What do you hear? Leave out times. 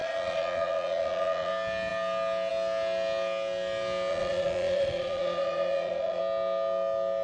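Federal Signal Thunderbolt 1003 outdoor warning siren sounding a steady full alert at full pitch. Its 5/6-port rotor, driven by a 4M blower, gives a loud two-note chord. The sound swells and fades slightly as the rotating horn turns toward and away from the listener.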